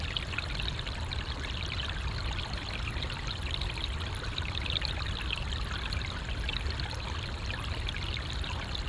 Grybeliai, Lithuania, beavers dam
Underwater microphone under the frozen beavers dam
Utenos apskritis, Lietuva, 23 January 2022, 16:35